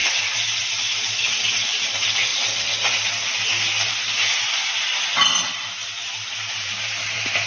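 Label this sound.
frying fish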